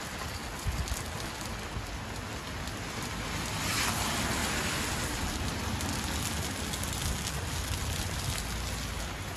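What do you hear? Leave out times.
Steady rain hiss, with scattered faint crackles from a wood fire burning in a small grill.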